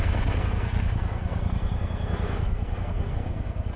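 Royal Enfield Interceptor 650's parallel-twin engine running steadily.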